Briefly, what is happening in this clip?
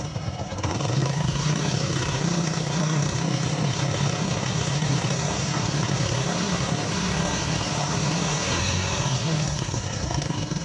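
Liquid-cooled motorcycle engine running steadily with the radiator cap off.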